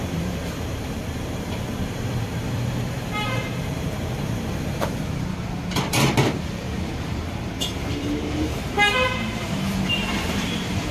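Busy street ambience with steady traffic rumble, two short vehicle horn toots about three and eight and a half seconds in, and a brief clatter near the middle.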